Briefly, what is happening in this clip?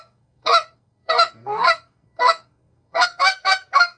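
Next Gen Mr. Big goose call blown in short, sharp spit notes. A few spaced single notes lead into fast runs.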